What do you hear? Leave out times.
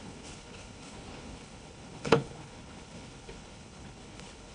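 Flat slate stone knocking and pressing down on a pomegranate as it crushes the fruit.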